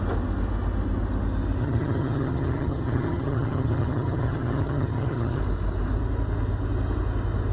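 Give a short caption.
Backhoe loader's diesel engine running steadily with a low rumble, a few faint clicks over it.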